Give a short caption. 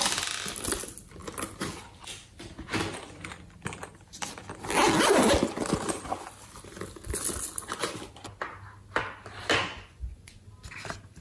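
Hands handling plastic cases, beads and moulds: irregular bursts of rustling, scraping and peeling noise, with quiet gaps between them.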